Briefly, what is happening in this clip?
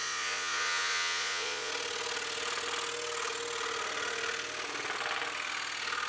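Axminster Trade scroll saw running with a steady hum, its blade reciprocating as it cuts through a thick block of wood that is being turned on the table.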